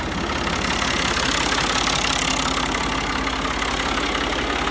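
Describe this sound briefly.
Tractor engine running steadily while driving a sugarcane crusher.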